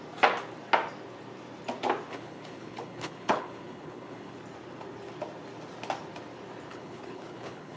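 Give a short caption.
Ragdoll kittens pawing and scrabbling at a cardboard gift box with a clear plastic window.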